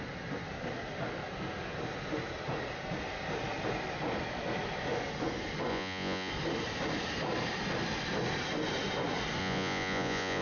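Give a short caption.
Southern Railway Q class 0-6-0 steam locomotive No. 30541 drawing a goods train of tank wagons and vans slowly past.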